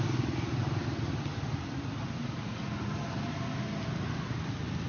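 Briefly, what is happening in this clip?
Steady low outdoor rumble with no distinct events, with faint voices in the background.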